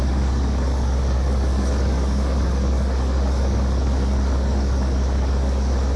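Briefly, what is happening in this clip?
Caterpillar 375L excavator's diesel engine idling steadily, heard from inside the cab as an even, low rumble.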